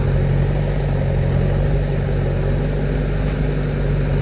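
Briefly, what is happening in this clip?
Diesel engines of a JCB 3DX backhoe loader and a John Deere tractor running steadily.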